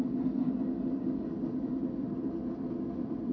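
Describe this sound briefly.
BNSF manifest freight train's cars rolling past on the rails, a steady rumble.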